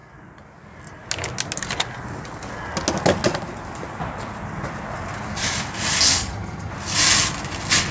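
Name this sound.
airsoft pistol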